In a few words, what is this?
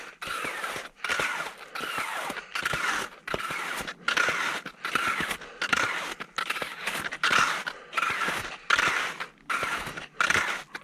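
footsteps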